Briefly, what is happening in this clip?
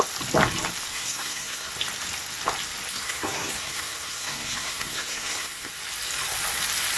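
Courgette strips sizzling in hot oil in a frying pan.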